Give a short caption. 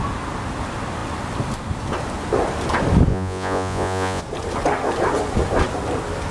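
Strong, gusty wind buffeting the microphone, in uneven low rumbles and thumps.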